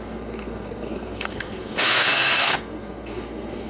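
Cordless drill/driver running in one short burst of under a second, about halfway through, driving a screw through a T-Lock security hanger plate into a wooden picture frame.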